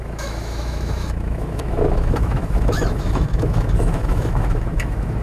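LDV Pilot van driving slowly across gravel, its engine running with a steady low rumble and a few sharp clicks of stones under the tyres.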